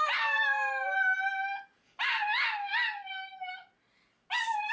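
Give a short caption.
Chihuahua howling.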